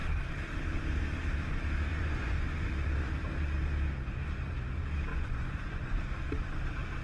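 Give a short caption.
Honda TRX450R sport quad's single-cylinder four-stroke engine running as the quad rides along a dirt trail, its pitch shifting a little with the throttle.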